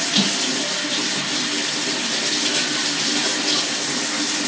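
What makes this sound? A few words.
water tap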